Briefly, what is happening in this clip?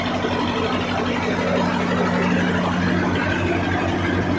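Old Belarus tractor diesel engine running steadily, turning the flat belts and pulleys that drive a flour mill.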